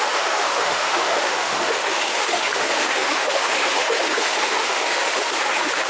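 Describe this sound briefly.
Shallow, fast-flowing stream running steadily: a continuous rush of water with no break.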